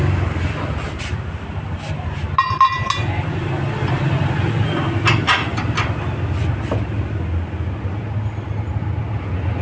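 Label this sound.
workshop ambience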